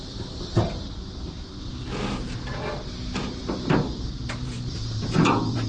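A few sharp metal clicks and knocks from hands and a test lead working on the rusty engine bay of a 1954 Ford F250, as a lead is grounded and the ignition coil is checked for power. A low steady hum comes in about halfway through.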